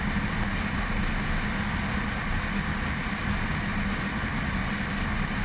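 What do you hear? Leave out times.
Car at speed on a race track: engine running steadily, heard under a heavy rush of wind on the camera's microphone, which sits outside on the rear deck.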